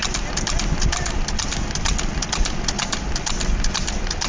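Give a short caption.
Water buffalo bull trotting on an asphalt road while pulling a cart: a steady run of sharp hoof strikes on the tarmac.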